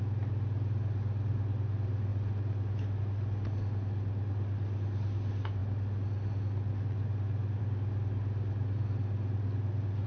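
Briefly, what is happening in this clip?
A steady low hum.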